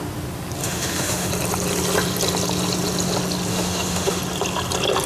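Broth poured from a glass pitcher onto rice and vegetables in a pressure cooker's inner pot: a faint, steady pouring.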